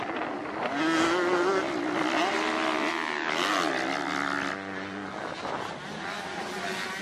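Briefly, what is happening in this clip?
Motocross bike engines running hard on the track, several at once, their pitch rising and falling as the throttle opens and closes.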